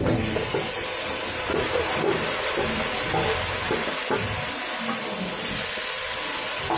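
Marinated chicken pieces land in hot butter and oil in an aluminium pressure cooker and sizzle steadily, the sizzle starting suddenly just after the start. A spatula knocks and scrapes now and then as the pieces are stirred into the fat to fry.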